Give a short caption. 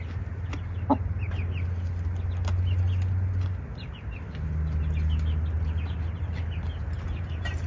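Buff Orpington hens dust bathing and clucking softly.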